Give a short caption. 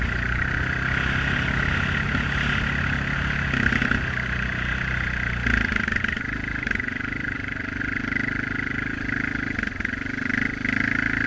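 Honda XR650 dirt bike's single-cylinder four-stroke engine running steadily as it rides a rough dirt trail.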